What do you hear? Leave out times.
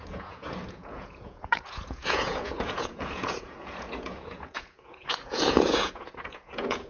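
Close-up eating sounds of a person chewing pork and rice taken by hand.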